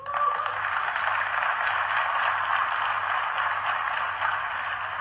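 Audience applauding for about five seconds, easing off slightly near the end, heard as played back through a screen's speaker.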